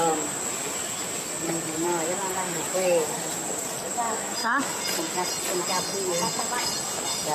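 Insects droning steadily at a high pitch, with scattered voices under them. About four and a half seconds in, a short, sharp rising squeal stands out as the loudest sound.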